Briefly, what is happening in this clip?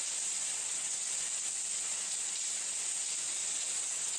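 Steady rain falling: a dense, even hiss with faint scattered drop ticks, holding at the same strength throughout.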